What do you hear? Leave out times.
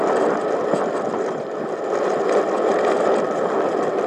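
Steady rush of wind on the microphone and tyre noise from a bicycle riding along a tarmac path, heard from a camera mounted on the bike.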